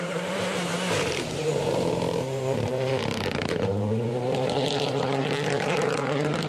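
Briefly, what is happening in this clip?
Rally car engines at full throttle on a gravel stage, climbing through the gears with sharp drops in pitch at each shift. A Renault Clio rally car is heard first.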